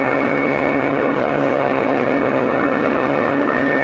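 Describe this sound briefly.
Several two-stroke motocross bikes racing on a supercross track, their engines blending into a dense, steady drone.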